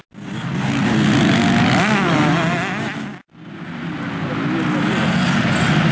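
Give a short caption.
Several motocross bike engines revving up and down.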